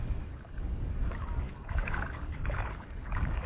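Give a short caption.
Shallow muddy water splashing and sloshing in a handful of short bursts as a person wades and reaches into it by hand.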